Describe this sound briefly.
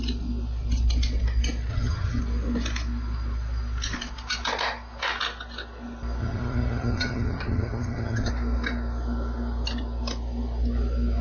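Steel spatulas chopping and scraping ice cream base on the frozen stainless-steel plate of a rolled-ice-cream machine: irregular sharp clicks and taps of metal on metal, with softer scraping.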